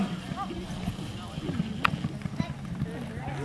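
Hoofbeats of a grey Quarter Horse galloping on arena sand through a barrel pattern, with faint voices in the background and one sharp click about halfway through.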